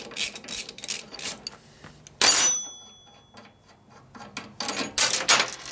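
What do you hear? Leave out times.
Socket ratchet wrench clicking in quick repeated strokes as it works a bolt on the brake master cylinder mount.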